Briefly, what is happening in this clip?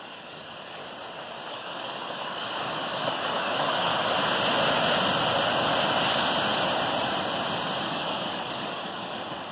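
Ocean surf breaking on a rocky shore.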